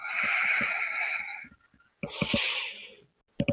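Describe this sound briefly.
Deep, audible breathing: four long breaths in and out.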